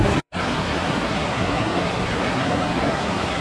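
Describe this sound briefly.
Rushing water of a forest mountain waterfall and stream cascading over rocks, a steady rush.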